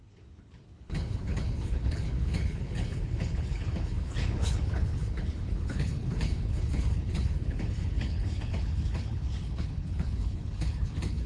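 Freight train passing close by, a loud rumble with rapid clicking of wheels over the rail joints, starting abruptly about half a second in.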